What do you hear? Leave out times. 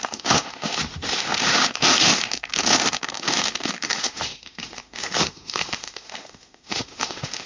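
Plastic packaging crinkling and rustling as hands open a plastic mailer pouch and handle a clear plastic bag.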